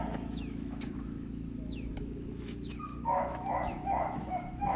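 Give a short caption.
Dogs barking in quick runs of short yaps, several bursts with pauses between, while small birds chirp.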